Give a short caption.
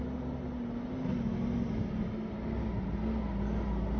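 International dump truck's diesel engine running with a steady note as the truck drives up, growing louder as it approaches.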